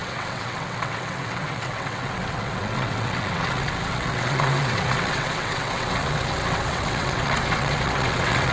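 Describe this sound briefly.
A motor vehicle running.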